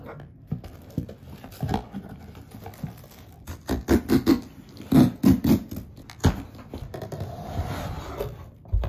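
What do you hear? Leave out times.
Cardboard shipping boxes being opened by hand: packing tape peeled and pulled, cardboard flaps torn, scraped and pulled open, with irregular sharp rips, scrapes and rustling.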